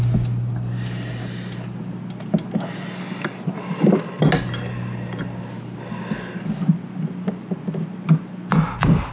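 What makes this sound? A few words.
hammer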